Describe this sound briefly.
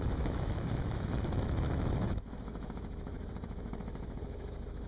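Doors-off helicopter in flight: wind buffeting the microphone over the rapid chop of the rotor and the engine noise.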